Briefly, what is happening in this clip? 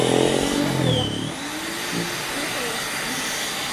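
Corded electric snow thrower running.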